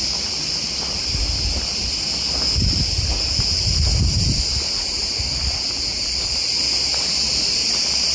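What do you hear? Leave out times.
Steady, high-pitched chorus of insects running without a break.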